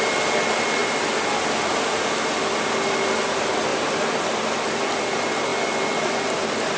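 Pump running with water rushing through a hydraulic test rig: a steady rushing noise with two faint steady hum tones.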